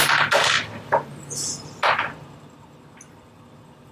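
Clattering clicks and rattles: a quick cluster in the first second, then a few single clicks up to about two seconds in.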